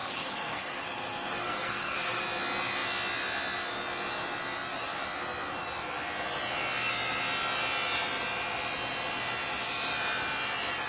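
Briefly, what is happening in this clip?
Table saw ripping a wooden board that a power feeder's wheels push through the blade.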